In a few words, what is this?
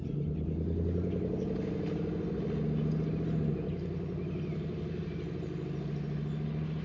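engine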